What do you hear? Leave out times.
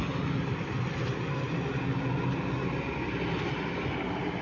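Kobelco hydraulic excavator's diesel engine running steadily while it digs, with a held tone over the engine note.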